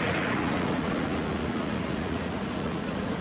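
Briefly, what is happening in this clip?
CAT 226B skid steer loader running under load with its rotary broom sweeper attachment spinning, brushing grit off the road surface. A steady diesel and hydraulic drone sits under a gritty brushing noise, with a thin high-pitched squeal over the top.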